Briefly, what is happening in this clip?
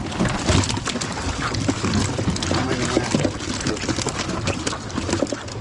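Seawater splashing and sloshing, with many small irregular knocks.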